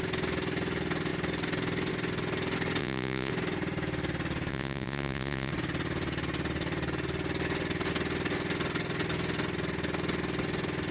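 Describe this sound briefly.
Inboard engine of a small motorized outrigger fishing boat (bangka) running steadily while the boat is under way.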